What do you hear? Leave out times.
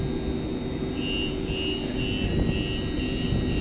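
Siemens S200 LRV4 light-rail train's door-closing warning.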